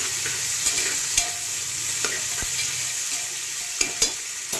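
Sliced onions sizzling in hot oil in a pressure cooker as they fry toward light brown, stirred with a metal spatula that scrapes and knocks against the pot several times.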